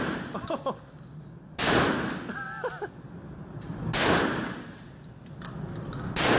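12-gauge shotgun firing birdshot, four shots a little over two seconds apart, each ringing out and dying away in an indoor range.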